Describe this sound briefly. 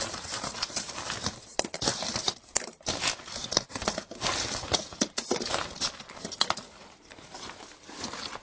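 Clear plastic packaging crinkling and rustling as it is handled, with many small irregular crackles and clicks, while Christmas baubles are taken out of it.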